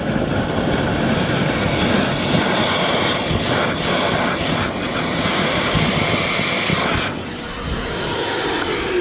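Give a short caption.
Wet-and-dry vacuum sucking muddy water out of a hole through its hose, a loud, rough rush of air and water.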